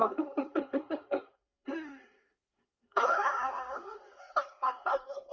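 A man laughing: a run of quick bursts of laughter, a brief pause about halfway through, then louder, higher-pitched laughter.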